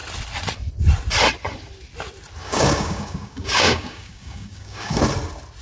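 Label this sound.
shovel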